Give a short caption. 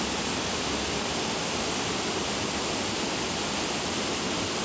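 Steady, loud rush of a fast-flowing, muddy river pouring over rocky rapids and a waterfall.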